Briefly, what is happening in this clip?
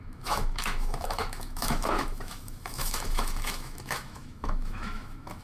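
Hockey card packs being torn open, wrappers ripping and crinkling in irregular bursts, with cardboard box handling and a few sharp clicks.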